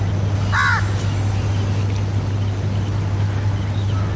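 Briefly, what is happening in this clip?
Countryside ambience of birds calling.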